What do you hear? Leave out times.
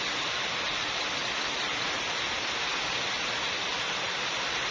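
Rows of belt-driven yarn-winding machines running together: a steady, even rushing noise with no distinct beat or tone.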